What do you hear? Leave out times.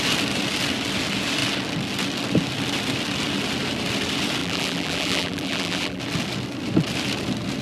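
Heavy rain falling on a moving car's windscreen and roof, heard from inside the cabin: a steady hiss scattered with sharp ticks of single drops striking the glass, over a low steady hum.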